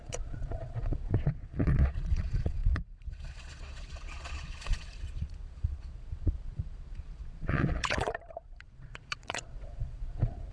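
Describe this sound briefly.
Water sloshing and gurgling around a GoPro in its waterproof housing as it is dipped at and below the surface, heard muffled with a steady low rumble. Scattered sharp knocks and splashes run through it.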